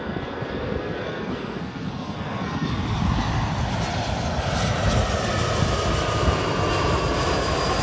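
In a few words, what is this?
jet airliner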